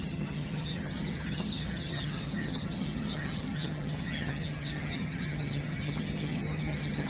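Outdoor ambience of birds chirping over a steady low rumble.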